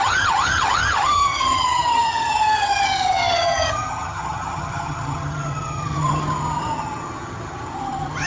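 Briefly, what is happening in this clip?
Fire trucks' warning devices.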